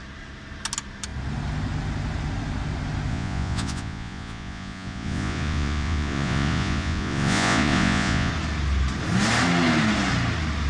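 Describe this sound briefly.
Toyota Land Cruiser Prado's 3.4 L petrol V6 (5VZ-FE) running, heard from inside the cabin.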